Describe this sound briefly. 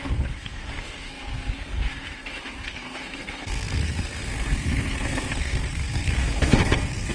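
Mountain bike rolling over rocky singletrack: the tyres running over rock and dirt and the bike rattling.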